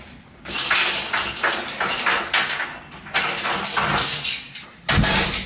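Apartment front door being shut and its lock worked by hand: two stretches of rattling and scraping from the latch and lock. About four and a half seconds in comes a single heavy thump.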